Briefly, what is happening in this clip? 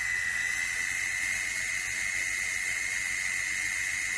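Small battery-powered RC toy helicopter's electric motors and rotor blades giving a steady high-pitched whine.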